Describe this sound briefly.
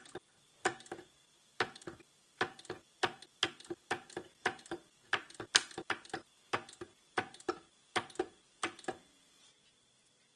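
Bench-top pulse spot welder firing, a rapid series of sharp snaps, often in quick pairs, as nickel tabs are welded to the terminals of 18650 lithium cells.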